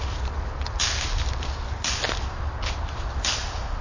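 Airsoft gun fired in single shots: about five sharp cracks at uneven intervals, starting about a second in.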